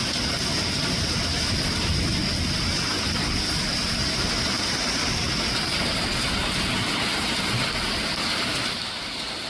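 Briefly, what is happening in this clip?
Convective rain shower falling on palm fronds, trees and clay-tiled roofs: a steady hiss.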